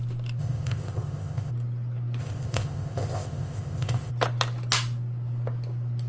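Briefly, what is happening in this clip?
Motorized display turntable humming steadily as it rotates.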